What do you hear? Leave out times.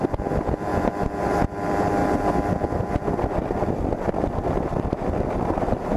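A motorcycle engine idling with an even beat. After a sudden cut, motorcycles run along the road at speed: engine noise mixed with wind on the helmet-camera microphone.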